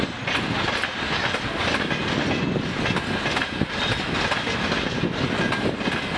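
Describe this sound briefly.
Freight wagons (dump cars loaded with heaped material, gondolas, a boxcar and tank cars) rolling steadily past, their wheels clattering over the rail joints.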